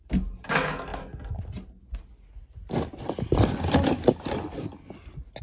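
Handling noise of toys and containers being moved about: dull thunks and rustling in two bursts, about half a second in and again around the third to fourth second.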